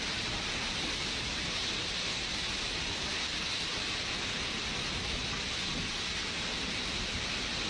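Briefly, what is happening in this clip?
Typhoon wind and heavy rain: a steady, dense rush of noise.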